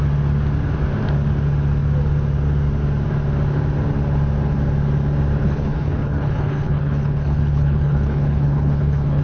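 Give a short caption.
Single-engine light aircraft's piston engine and propeller droning steadily, heard from inside the cabin in flight.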